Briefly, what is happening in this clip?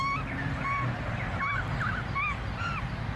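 Australian magpies calling while mating.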